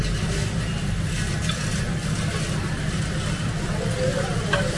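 A steady low rumble, with faint voices in the background.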